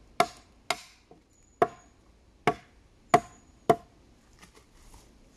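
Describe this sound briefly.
Wood being struck or chopped with a hand tool.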